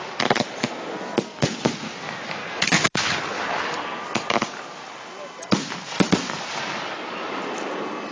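Aerial fireworks shells bursting in a rapid, irregular series of sharp bangs, about fifteen of them, some in quick clusters of two or three. The bangs stop about two seconds before the end, leaving a faint steady background.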